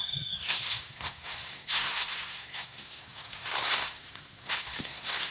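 Dry leaf litter rustling and crunching in irregular bursts as it is brushed aside by hand and trodden on. A thin steady high tone stops about half a second in.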